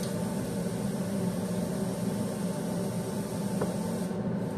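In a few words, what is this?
machine hum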